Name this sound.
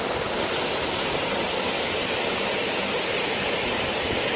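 river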